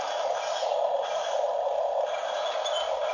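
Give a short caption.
Electric drive motors and gearboxes of radio-controlled toy construction vehicles whining steadily as a tracked toy bulldozer drives and pushes with its blade.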